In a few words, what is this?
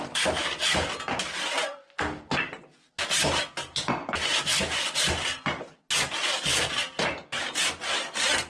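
hand tool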